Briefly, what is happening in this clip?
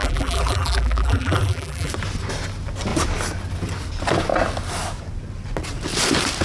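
Unpacking a cardboard shipping box by hand: flaps and packing material rustling, with scattered knocks.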